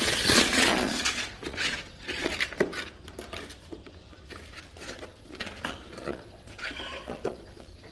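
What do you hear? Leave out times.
A puppy's plastic basket being knocked and scraped across a tiled floor as the puppy plays with it.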